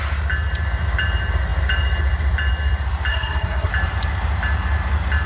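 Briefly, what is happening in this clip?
Freight train passing close by behind Norfolk Southern GE Dash 9 diesel locomotives and two EMD GP-series diesels: a heavy, continuous low diesel rumble with rolling wheel noise.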